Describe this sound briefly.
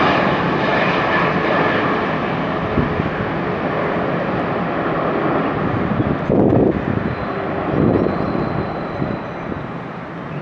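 Emirates Boeing 777 airliner on landing approach passing low overhead.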